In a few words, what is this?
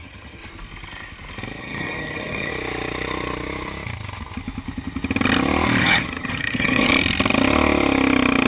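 ATV engine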